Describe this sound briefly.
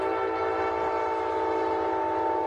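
Amtrak P42 passenger locomotive sounding its horn as it approaches and passes.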